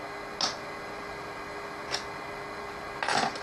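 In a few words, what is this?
clicks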